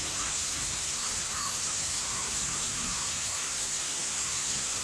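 A wide, low waterfall pouring into a churning pool: a steady, even rush of falling water. A faint series of short, high calls repeats about twice a second through the middle.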